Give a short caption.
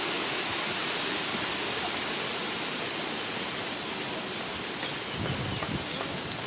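Steady outdoor background hiss.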